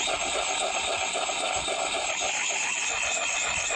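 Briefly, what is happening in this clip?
Coarse side of an olive-oiled axe puck sharpener rubbed in circles over the blade of a Gränsfors Bruk axe: a steady scraping of stone on steel to take out dings in the edge.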